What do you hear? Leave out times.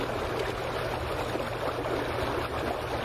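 Water lapping and splashing against a dock just below the microphone: a steady, even wash.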